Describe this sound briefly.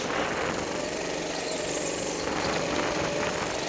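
Rental go-kart engine running hard, heard from the driver's seat, its pitch rising on the straights and dropping into the corners, with tyres briefly squealing in several turns.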